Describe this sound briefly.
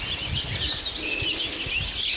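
Several songbirds chirping and trilling at once, with low thumps beneath them.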